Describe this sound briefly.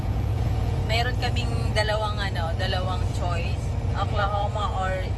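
Steady low engine and road rumble inside a moving semi-truck's cab, with a woman talking over it.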